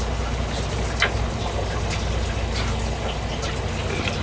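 Fishing boat's engine running steadily with a low drone, under a wash of running water, and a few light clicks, one about a second in and another near the end.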